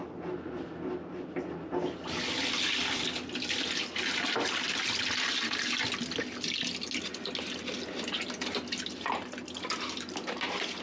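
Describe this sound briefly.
Water running into a kitchen sink that is plugged with grease, splashing unevenly with knocks and short breaks.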